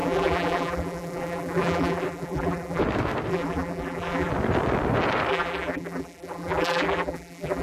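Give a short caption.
Strong sea wind blowing on the phone microphone in gusts, rising and falling, with surf from breaking waves underneath.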